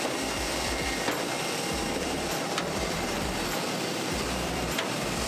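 Steady, loud rushing noise of jet aircraft on the apron, with wind gusting on the microphone in low rumbles that come and go.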